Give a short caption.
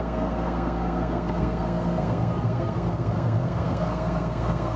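Gas furnace's induced-draft exhaust fan running with a steady hum.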